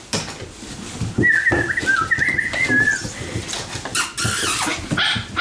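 Siberian Husky puppy whining in a high, wavering tone for about two seconds, among knocks of small paws against a glass door and wooden floor. Near the end come several short rising and falling yips and whines.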